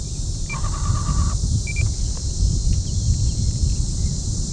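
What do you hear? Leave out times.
Outdoor ambience over open water: wind rumbling on the microphone under a steady high insect drone.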